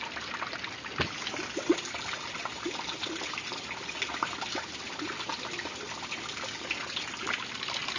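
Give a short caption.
Rain falling steadily, a dense patter of drops.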